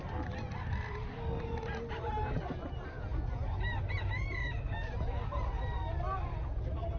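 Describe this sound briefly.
Gamecock roosters crowing several times and clucking, over background chatter and a steady low rumble.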